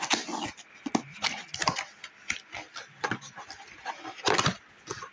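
Cardboard retail box being opened by hand: irregular rustles, scrapes and clicks of flaps and packaging, with the loudest tear or scrape a little over three and a half seconds in.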